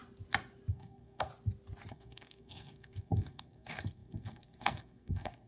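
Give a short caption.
Pink slime being poked, pressed and squeezed by hand, giving sharp sticky clicks and pops.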